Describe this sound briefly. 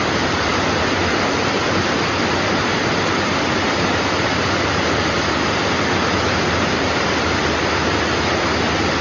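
Small garden waterfall cascading over stacked stone ledges into a pool: a steady, unbroken rush of splashing water.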